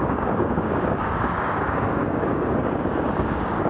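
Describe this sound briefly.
Steady rushing noise of wind on the microphone and road noise while riding a bicycle.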